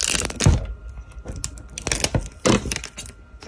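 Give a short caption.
Clear sticky tape being pulled off its roll and torn, in several short noisy pulls.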